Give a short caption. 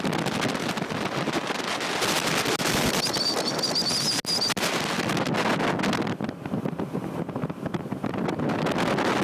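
Wind buffeting the microphone over the steady rush of a motorboat running across open water.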